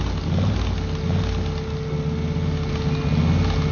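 An engine running with a pulsing low rumble and a steady hum above it.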